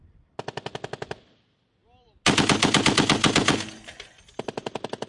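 Browning M2 .50-calibre heavy machine gun firing three bursts of about ten shots a second. The middle burst is the loudest and longest, over a second; the first and last are shorter and quieter.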